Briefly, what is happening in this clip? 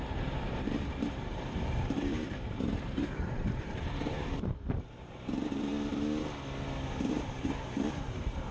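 Dirt bike engine revving up and down as it climbs through the gears and backs off on a trail, heard close up from a helmet-mounted camera.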